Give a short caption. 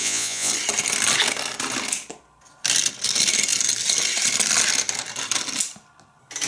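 Matchbox die-cast cars rolling down a plastic spiral track and ramp, a fast rattling clatter in four runs separated by short pauses.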